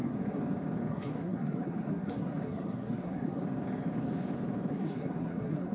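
Steady low rumble of room background noise, with a few faint soft ticks.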